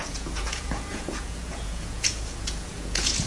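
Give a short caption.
Irregular light taps, scrapes and rattles of a calico kitten batting a shiny golden beaded ball on a stick and scrabbling inside a small cardboard box.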